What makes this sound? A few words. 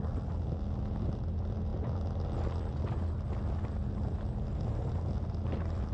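off-road vehicle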